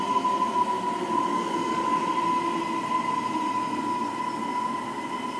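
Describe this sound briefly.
Queensland Rail NGR electric multiple unit running past along the platform.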